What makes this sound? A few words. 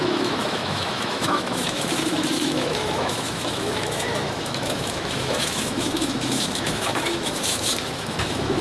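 dove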